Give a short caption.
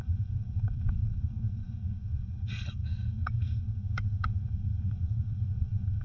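Car driving along a paved road, heard inside the cabin: a low, steady road and engine rumble, with scattered light clicks and rattles.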